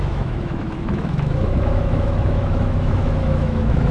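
Tohatsu 20 hp outboard motor running steadily under way, pushing the inflatable boat across the lake. A steady higher tone joins the engine note about one and a half seconds in.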